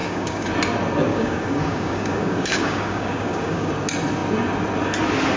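Small steel spanners clinking as they are picked up from a tool roll and fitted to a bolt on an electric motor's end housing: a handful of sharp metallic clinks, several close together near the start, then single ones spaced a second or more apart, over a steady low background hum.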